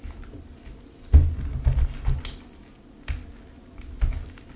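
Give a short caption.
Sticky, stringy blue slime being stirred, lifted and stretched with a wooden craft stick in a plastic tray. It makes irregular wet clicks and small pops, mixed with frequent soft low thumps.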